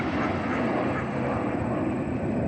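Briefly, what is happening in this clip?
Loud, steady engine noise of a passing airliner.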